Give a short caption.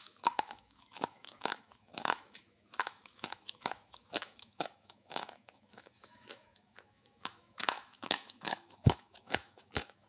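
Half-roasted grey clay crunching.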